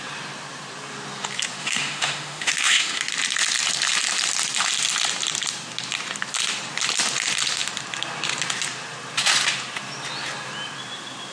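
Small clear plastic candy packet crinkling as it is handled, in irregular crackly bursts from about two and a half to eight and a half seconds in, with a few sharp clicks before and one last crinkle near the end.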